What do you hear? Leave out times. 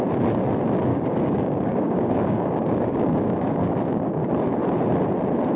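Steady road and wind noise from a vehicle driving along a highway, with most of the sound low in pitch and no distinct events.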